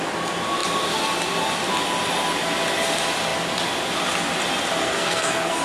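Steady running noise of a diesel-electric locomotive moving slowly, with a few faint wavering tones over it.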